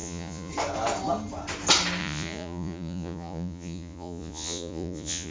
Dahlhausen, Bochum, Deutschland - gaststätte heinrichsbauer
gaststätte heinrichsbauer, kassenberger str. 16, 44879 bochum
Bochum, Germany, 17 May, ~18:00